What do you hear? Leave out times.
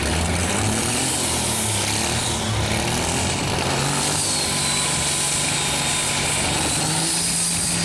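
A diesel semi tractor pulling a weight-transfer sled at full throttle.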